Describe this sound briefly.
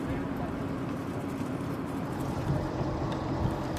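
Street sound at a car fire scene: a fire engine's motor running steadily.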